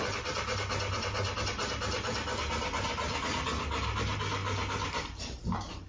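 Rottweiler puppy panting rapidly and evenly, fading out about four and a half seconds in.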